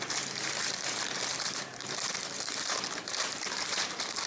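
Clear plastic wrapping being crinkled and pulled off a new fishing rod, an irregular run of crackling rustles.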